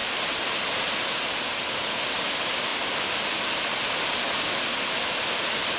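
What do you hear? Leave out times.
Waterfall spilling down a broad, sloping rock face into a pool: a steady, even rush of falling water.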